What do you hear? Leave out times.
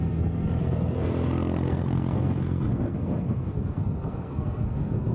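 Motorcycle engine running under way with road and wind noise.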